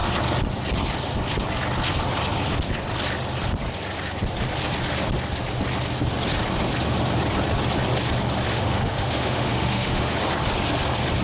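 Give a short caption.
TranzAlpine passenger train running at speed, heard from on board: a steady rumble and rattle with frequent short clicks and knocks, and wind on the microphone.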